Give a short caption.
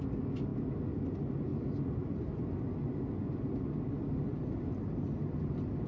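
Steady cabin drone of a Boeing 737-900ER in cruise, heard from a window seat beside the engine. The CFM56-7B turbofan and the airflow over the fuselage make a dense, even low rumble.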